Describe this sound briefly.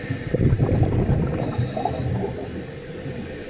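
A diver breathing through a regulator underwater.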